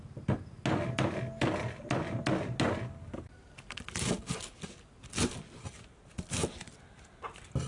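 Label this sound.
knife chopping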